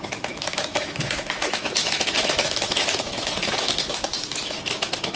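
Plastic drink sachet crinkling and being torn open by hand, a dense, irregular run of small crackles and clicks.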